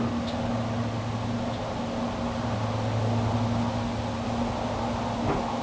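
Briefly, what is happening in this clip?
Pellet smoker running with a steady electric fan hum.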